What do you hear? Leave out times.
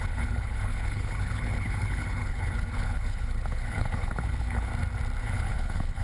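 Honda Varadero motorcycle running steadily on the move, a loud, even low rumble with rushing noise.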